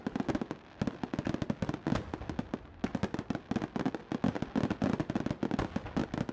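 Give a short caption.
Bruscella Fireworks aerial display.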